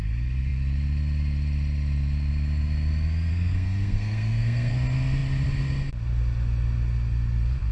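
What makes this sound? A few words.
motorcycle engine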